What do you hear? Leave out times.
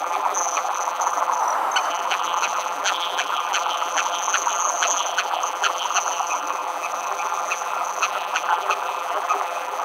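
Black-tailed prairie dogs barking across the colony: a continual run of short, sharp chirp-like calls over a steady hiss.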